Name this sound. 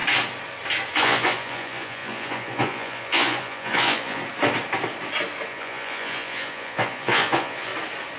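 computer case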